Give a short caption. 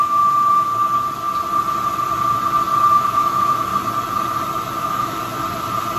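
Manual metal lathe running, with a steady high whine from the tool cutting the spinning workpiece. The whine fades out.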